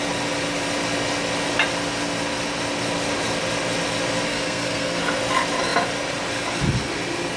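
A few sharp metallic clinks and knocks, spaced seconds apart, as heavy steel parts at a hydraulic shop press are handled, including the Hilux rear axle shaft with its newly pressed bearing. A dull thump comes shortly before the end, over a steady machine hum.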